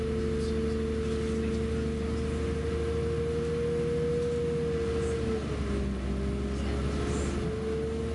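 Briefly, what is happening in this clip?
Diesel train heard from inside the carriage as it accelerates.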